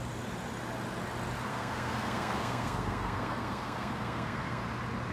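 City street traffic: a car passes close by, its tyre and engine noise swelling to a peak about halfway through and then fading, over a steady background traffic hum.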